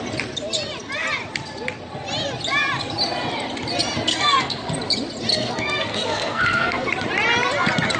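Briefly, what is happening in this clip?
Basketball game on a hardwood gym court: a ball bouncing on the floor and many short, high sneaker squeaks as players cut and stop, with voices in the hall.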